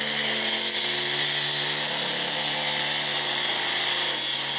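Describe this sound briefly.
Handheld circular saw cutting lengthwise through a thick solid-wood slab.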